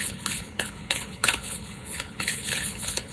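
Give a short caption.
A deck of heart-shaped oracle cards being shuffled by hand.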